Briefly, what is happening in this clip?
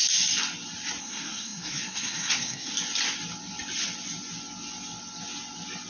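Handling noises from unpacking a stainless aftermarket motorcycle exhaust muffler.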